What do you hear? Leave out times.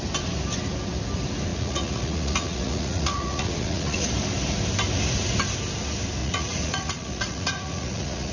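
Food sizzling on a steel teppanyaki griddle, with metal spatulas scraping and clicking against the flat-top again and again.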